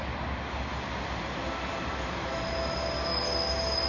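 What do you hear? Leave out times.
KiHa 120 diesel railcars running into a platform, with engine and wheel noise throughout.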